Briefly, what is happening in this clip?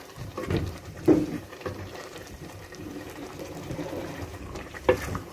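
Wooden spoon stirring chicken pieces through a wet, sizzling masala in an aluminium pot, with a few sharper scrapes of the spoon along the pot.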